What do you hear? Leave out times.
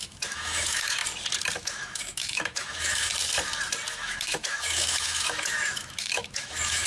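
FUMA FA-560 automatic screw feeder running: a continuous dense clatter of small metal screws rattling and clicking inside the machine and along its rail.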